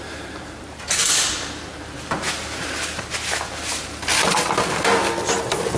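A short metallic scrape about a second in, followed by scattered light knocks and clatter, as a meat-slicer machine is moved off a stainless steel table.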